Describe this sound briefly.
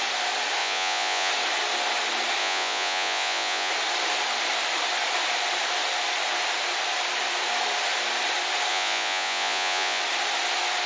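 Steady rushing noise with a faint, constant hum tone underneath, unbroken and even in level throughout.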